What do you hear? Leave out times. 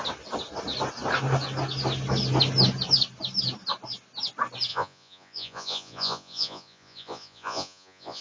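Red junglefowl calling: a steady stream of short, high chirps mixed with clucks.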